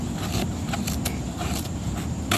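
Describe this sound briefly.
A knife blade shaving thin curls off a stick of resinous fatwood.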